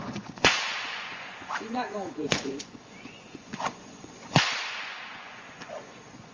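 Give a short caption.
Paso Fino horse's hooves beating rapidly and evenly on a sandy woodland trail.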